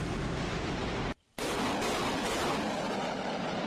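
Truck-mounted multiple rocket launcher firing a salvo: a continuous loud rushing roar of rockets leaving the tubes, broken off for a moment about one and a half seconds in.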